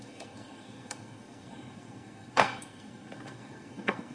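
A few sharp knocks of a plastic spatula against a nonstick pot while dry rice is being toasted, the loudest about two and a half seconds in and another about four seconds in, with fainter clicks before them.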